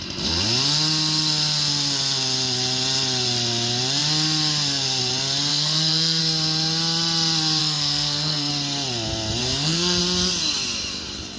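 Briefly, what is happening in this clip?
Gas chainsaw cutting through a fallen tree trunk. The engine's pitch rises and dips as the chain bites into the wood.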